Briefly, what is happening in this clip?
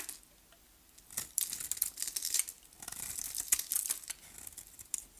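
A blade carving into dry, hard soap: repeated crunchy, crackling scraping strokes as curls and flakes break away.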